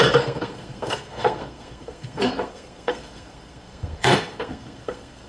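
A stainless steel stockpot and its glass lid being handled, making a few scattered knocks and clinks of metal and glass. The loudest come just after the start and about four seconds in.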